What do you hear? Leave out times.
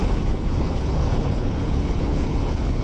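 Motorcycle engine running at road speed under the rush of wind over the microphone.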